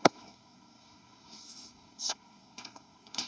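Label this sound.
knocks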